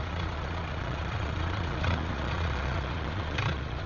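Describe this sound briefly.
Diesel engine of a new XCMG backhoe loader running steadily at low revs as the machine creeps down a steel trailer ramp, with a few short clunks along the way.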